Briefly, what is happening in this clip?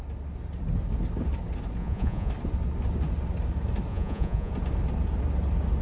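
Large truck's engine running under way, heard from inside the cab as a steady deep drone, with a few light knocks.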